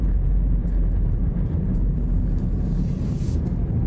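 Car driving, heard from inside the cabin: a steady, loud low rumble of engine and road noise.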